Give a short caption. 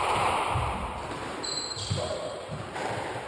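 Squash rally: repeated sharp smacks of the ball off the rackets, the walls and the wooden floor, echoing around the enclosed court.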